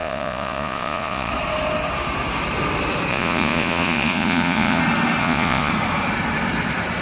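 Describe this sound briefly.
Express passenger train with red LHB coaches passing at speed.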